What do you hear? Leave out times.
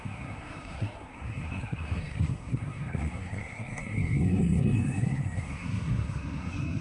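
Electric motor and propeller of a Dynam Albatros radio-controlled model plane flying past.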